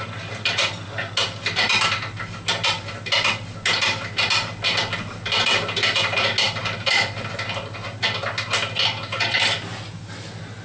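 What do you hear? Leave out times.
Irregular metallic clicking and scraping of a butterfly bolt being unscrewed by hand under a toilet cistern, where the cistern is fixed to the pan.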